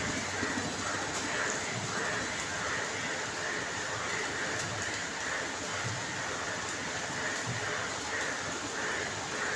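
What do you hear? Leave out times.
Steady rain falling on wet paving and puddles, an even hiss and patter.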